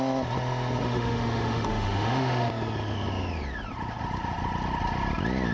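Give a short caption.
Triumph Daytona 675 inline-three engine through a baffle-less Arrow exhaust.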